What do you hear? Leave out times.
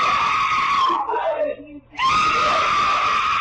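A woman screaming in two long, high shrieks.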